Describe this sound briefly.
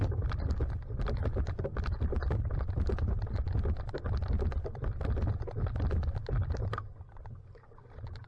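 Single outrigger (va'a) canoe under sprint paddling: repeated splashes and knocks of the paddle blade catching the water and water slapping the hull, over a heavy low rumble of wind on the bow-mounted microphone.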